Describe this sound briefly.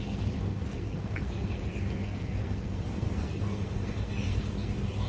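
Small birds chirping in scattered short, high calls, a few at a time, over a steady low hum.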